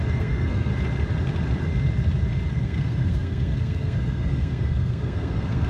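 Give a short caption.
Inside the cabin of an Embraer E190 on its takeoff run: its two turbofan engines are at takeoff thrust with steady high fan tones, over a heavy rumble from the wheels on the runway.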